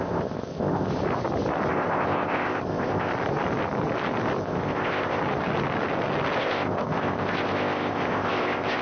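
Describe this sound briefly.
Sled sliding fast down a packed-snow run, its base hissing and scraping over the snow, with wind buffeting the microphone.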